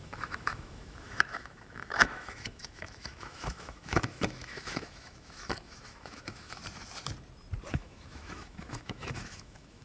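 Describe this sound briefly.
Cardboard box and paper packaging being handled on a wooden table: irregular rustling and scraping with short knocks and clicks as pieces are picked up and set down.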